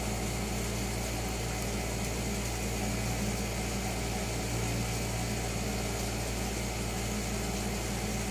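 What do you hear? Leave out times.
Domestic cat purring close to the microphone: a steady low rumble with a fast flutter that runs on without a break.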